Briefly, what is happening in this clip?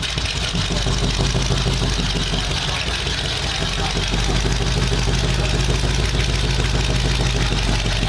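A late-1970s Pontiac Firebird's engine idling steadily.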